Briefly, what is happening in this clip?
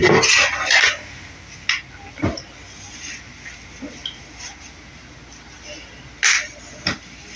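Scattered sharp clicks and knocks from handling a comb and a Conair ceramic flat iron.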